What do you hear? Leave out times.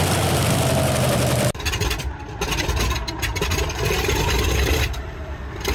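Pratt & Whitney R-2800 Double Wasp 18-cylinder radial engine running on a test stand with its propeller turning.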